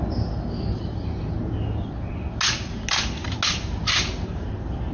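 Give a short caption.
Sharp clicks or knocks at irregular intervals, some in quick clusters, over a steady low rumble.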